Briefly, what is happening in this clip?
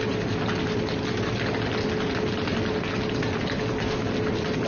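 Plastic tie-dye bottle being handled in gloved hands while its purple dye is mixed with water: quick irregular clicks and taps, over a steady hum.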